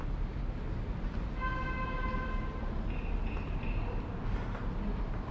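Steady city traffic noise from the street above, heavy in the low end. About one and a half seconds in, a steady pitched tone sounds for about a second and a half, followed by a shorter, higher tone.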